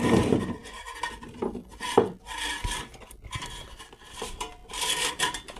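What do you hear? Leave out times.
Sheet-metal radio case being pulled apart and handled: irregular metallic scrapes, clinks and knocks.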